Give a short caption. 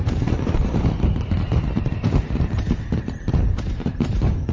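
Fireworks going off.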